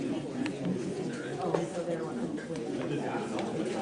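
Indistinct, low conversation: voices talking quietly in a meeting room, with no words clear enough to make out.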